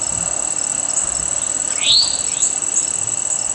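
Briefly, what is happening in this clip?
Insects keep up a steady high drone.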